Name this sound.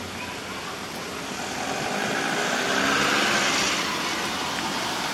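passing car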